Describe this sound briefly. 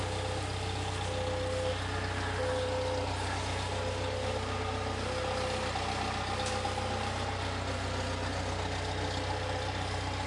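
Diesel engine of a boatyard travel hoist running steadily with a low hum.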